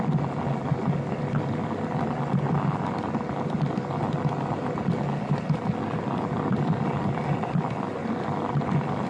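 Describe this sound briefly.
G-scale garden model train running along its track, heard from on board: a steady rumble of the wheels and drive with many irregular clicks, and a faint steady tone underneath.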